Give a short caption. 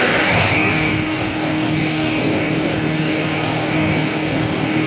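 TIG welding arc hissing steadily during a root pass on steel pipe, over a steady low hum, with a few brief louder rushes of hiss as filler rod is fed in.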